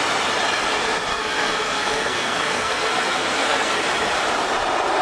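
Freight train tank wagons rolling past close by: steady noise of steel wheels on rail, with steady ringing tones over it.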